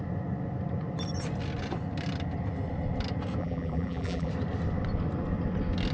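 Traxxas TRX-4 RC crawler's stock electric motor and geared drivetrain whining steadily as it crawls slowly, with scattered sharp clicks and cracks as the tyres roll over twigs and bark.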